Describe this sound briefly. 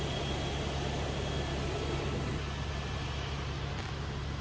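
Steady helicopter cabin noise in flight: an even low drone from the engine and rotor, with faint steady high tones above it.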